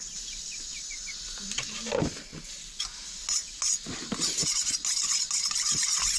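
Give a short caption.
Scraping and rubbing during cooking work.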